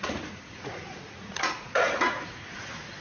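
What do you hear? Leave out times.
Cat food bowls and utensils clinking and clattering as cat food is served, in several separate knocks with a brief metallic ring.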